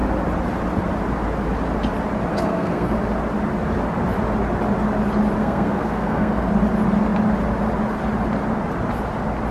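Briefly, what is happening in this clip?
Steady outdoor rumble of distant city traffic.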